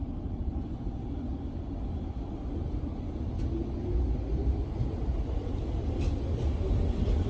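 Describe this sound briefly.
Electric train pulling away from the platform: its traction motors give a whine that rises steadily in pitch as it accelerates, over a low running rumble.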